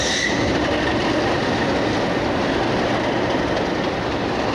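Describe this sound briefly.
Pair of Class 37 diesel locomotives, English Electric V12 engines, pulling a train away into the distance. The engine and wheel noise slowly fades.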